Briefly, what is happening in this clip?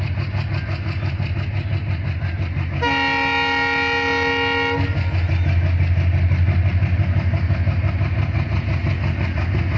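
ALCO WDG-3A diesel locomotives approaching with their engines running in a steady low drone.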